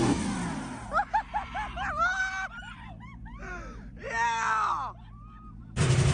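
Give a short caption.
Lifted pickup truck engines running with a deep, steady note.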